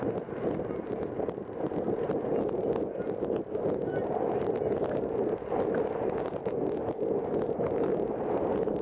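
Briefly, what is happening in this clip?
Indistinct shouting and calling of rugby players and spectators across the pitch, heard as a steady outdoor wash of voices with no clear words.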